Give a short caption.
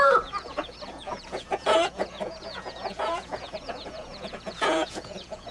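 A rooster crowing.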